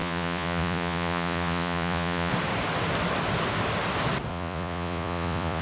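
Small woodland cascade spilling into a pool, a steady rushing hiss of falling water. About four seconds in the sound abruptly turns duller as its higher hiss drops away.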